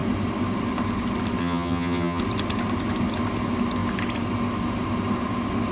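Vinegar poured from a plastic bottle into a frying pan of water, trickling and splashing for a few seconds before the pour stops, over a steady background hum.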